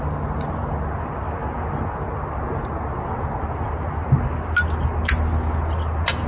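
Three sharp metallic clicks, the last two about a second apart and the loudest, after a soft thump, from handling a lighter while lighting a corn cob pipe, over a steady low background hum.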